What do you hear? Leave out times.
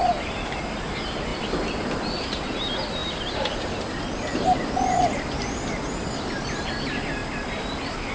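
Several birds calling and chirping together.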